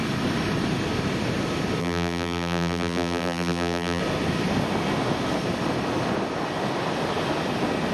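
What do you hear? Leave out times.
Allegiant Air Airbus A319's twin jet engines at taxi power as the airliner rolls past.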